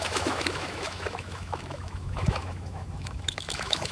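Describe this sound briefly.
Water splashing and sloshing in irregular bursts as a Rottweiler wades and paddles through shallow lake water.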